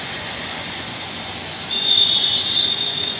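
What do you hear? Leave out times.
Heavy rain pouring onto a city street with a steady hiss, while traffic, auto-rickshaws among it, runs through the wet road, engines rising and falling as vehicles pass.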